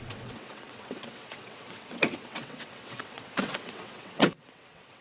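Paper pages of a softcover workbook being leafed through and turned by hand, a light crackling rustle with three sharper page-flap swishes in the second half.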